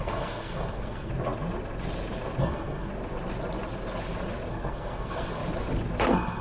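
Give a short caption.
A sailboat's inboard diesel engine idling steadily at the dock while the lines are cast off.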